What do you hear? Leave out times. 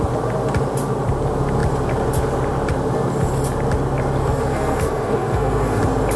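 Steady road and engine noise of a car driving along at speed, heard from inside the cabin, with a low rumble and a scattering of faint light ticks.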